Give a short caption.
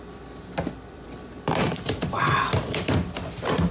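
Plastic clicking and knocking as a personal blender's blade base is fitted and screwed onto a filled blender cup: a couple of single taps.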